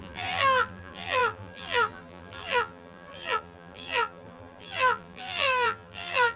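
White broiler chicken, pinned down for slaughter, giving distress squawks over and over, about three every two seconds, each call falling in pitch.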